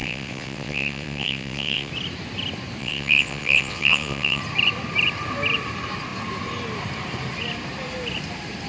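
A small animal chirping: a run of short, high chirps about three a second, most between about one and five seconds in, over steady outdoor noise.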